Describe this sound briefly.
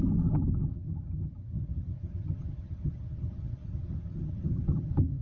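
Low, uneven thumping and rumbling of a Nucanoe Frontier 12 plastic fishing kayak's hull as the angler shifts his weight and leans forward to handle his rods, with a few sharp knocks of gear.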